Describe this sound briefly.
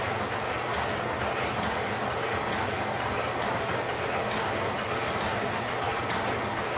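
A vintage Marvel power hacksaw and a Harbor Freight horizontal bandsaw both running under power, cutting 1½ by ⅛ inch angle stock: a steady, continuous mechanical noise of motors and blades, with faint repeating clicks from the machinery.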